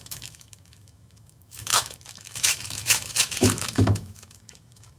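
A foil trading-card pack (Panini Select basketball) being torn open by hand: a faint rustle at first, then a run of tearing and crinkling of the foil wrapper in the middle, with a couple of dull bumps from the pack being handled near the end.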